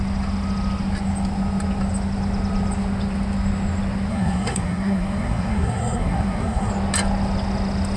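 A steady low hum, with two faint sharp clicks from the choke rod and carburettor linkage of a Honda GC160 engine being worked by hand.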